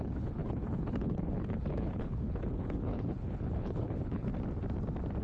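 Heavy wind buffeting on the microphone from riding a road bike at about 40 km/h, a loud, steady low rush.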